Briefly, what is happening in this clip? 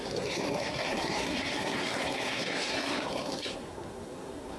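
Dandelion wine must pouring from a stainless steel pot through a plastic funnel into a glass gallon jug.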